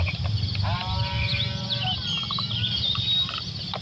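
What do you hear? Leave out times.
Animal calls outdoors.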